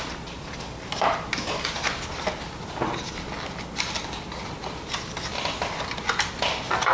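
Cardboard box and plastic tray of a gel nail strip kit being handled: a string of sharp clicks, taps and crinkles as the paperboard box is opened and the plastic tray is pulled out and turned over, the loudest snaps about a second in and near the end.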